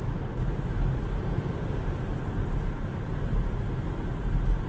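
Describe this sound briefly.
Cabin noise of a 2019 Nissan Leaf SL Plus electric car being driven: a steady low road and tyre rumble with no engine note.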